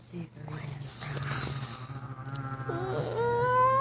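A long, high-pitched drawn-out call that starts about three seconds in and is held for over two seconds, rising slightly and then falling.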